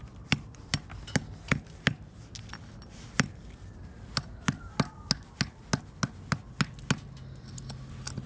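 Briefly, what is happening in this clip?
Hammer striking a black-crusted lump on a wooden stump, cracking the crust off it.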